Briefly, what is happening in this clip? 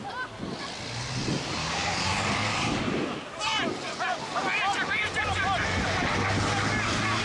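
Rugby spectators on the sideline shouting and calling out as play moves across the field, many voices overlapping.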